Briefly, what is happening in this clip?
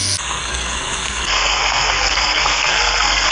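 Sliced onions, potatoes and cubes of liver sizzling as they fry in a nonstick frying pan, with many small crackles.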